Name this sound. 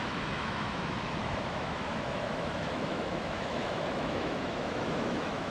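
ocean waves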